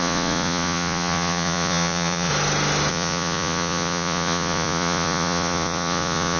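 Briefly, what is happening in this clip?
Gram reciprocating ammonia refrigeration compressor and its electric drive motor running steadily: a strong, even hum over a dense mechanical clatter, with no change in speed.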